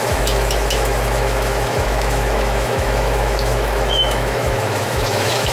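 Breaded green tomato slices frying in hot olive oil in a pan: a steady sizzle with a few sharp pops and crackles of the grease.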